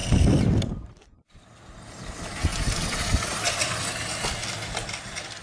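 Electric motor whine and tyre noise of an HPI RS4 Mini Pro radio-controlled car driving on tarmac, cutting out abruptly about a second in. After a short gap a fainter high whine with hiss fades in and dies away again.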